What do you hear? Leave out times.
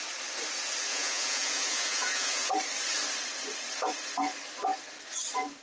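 Tomato puree sizzling as it hits a hot stainless steel pan with ghee, pasta and corn.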